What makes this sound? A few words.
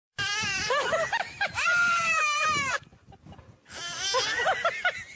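goat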